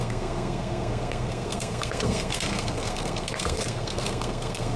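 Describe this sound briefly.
Kitchen utensils clinking and knocking against a metal pot while chocolate is ladled over a waffle.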